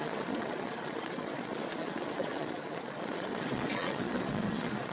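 Heavy monsoon rain pouring down in a steady hiss, with one brief sharp noise about four seconds in.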